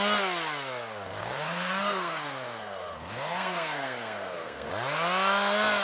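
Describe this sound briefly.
Two-stroke chainsaw limbing a felled tree trunk.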